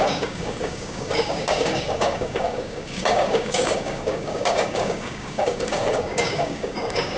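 Wooden chess pieces knocked down on the board and chess clock buttons pressed as moves are played quickly, sharp knocks about once a second.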